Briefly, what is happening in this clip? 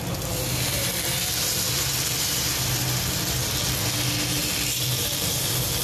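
A metal spoon clinks against a pot several times while a thick curry masala is stirred.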